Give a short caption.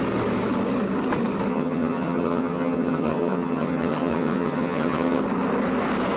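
Steady running noise of a Flevotrike recumbent trike being ridden: an unbroken drone of wind, tyres and drivetrain with a constant low hum.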